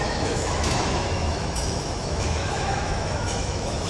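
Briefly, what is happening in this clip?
Steady loud rumble of a large gym hall's background noise, with faint distant voices.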